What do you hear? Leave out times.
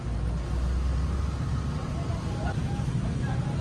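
Steady outdoor traffic noise with a vehicle engine running.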